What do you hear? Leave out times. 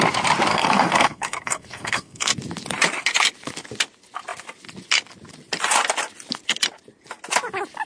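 Irregular knocks and clatter of household items and junk being picked up and moved while a cluttered corner is cleared out.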